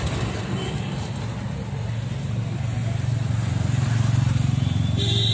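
Road and traffic noise heard from a moving rickshaw: a steady low vehicle rumble that grows a little louder about two and a half seconds in. A short beep sounds near the end.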